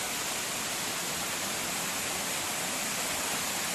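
Small river waterfall, water pouring and splashing in a steady, unbroken rush.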